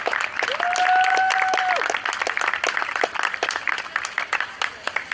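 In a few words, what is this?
crowd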